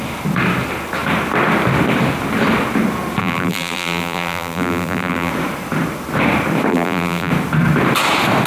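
Footfalls and thuds of two fencers moving on a hard floor during a longsword bout. Near the end come a few sharp clashes of steel practice blades as the exchange ends in a cut to the head.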